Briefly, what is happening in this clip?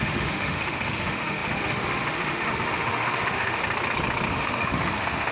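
Volvo FM 330 truck's six-cylinder diesel engine idling steadily.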